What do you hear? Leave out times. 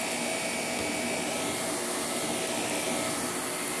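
Vacuum cleaner running steadily over carpet, its motor hum swelling and easing as the head is pushed back and forth.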